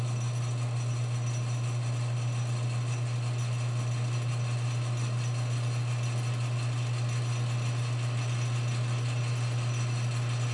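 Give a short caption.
Metal lathe running steadily under power feed, taking a first turning pass along a Delrin workpiece; a strong, steady low hum from the machine dominates throughout.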